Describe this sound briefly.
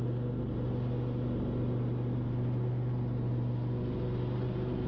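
Small engine running steadily at an even speed, a constant low hum with no change in pitch.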